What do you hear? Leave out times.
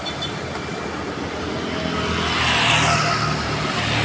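Road traffic passing on a wet road: motorcycles and trucks go by one after another, their tyres hissing on the wet surface and their engines humming low. Each pass-by swells and fades, falling in pitch as it goes past.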